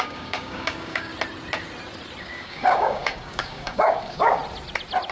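A dog barking a few times in the second half, after a run of sharp, evenly spaced ticks about three a second.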